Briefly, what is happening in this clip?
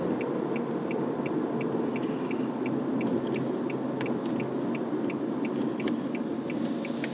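Steady car road and engine noise heard from inside the cabin while driving.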